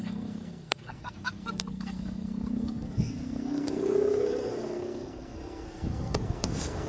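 Sendaren kite hummer, a bamboo bow strung with a plastic (mika) ribbon, droning as the large kite is launched and climbs. The buzz starts suddenly, wavers in pitch, rises about halfway through and then sinks back. A low rumble comes in near the end.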